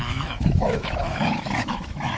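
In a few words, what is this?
dog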